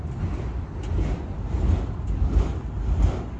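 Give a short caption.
Norfolk Southern freight train's autorack cars rolling past: a steady low rumble of steel wheels on rail.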